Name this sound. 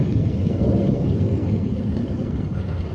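wind noise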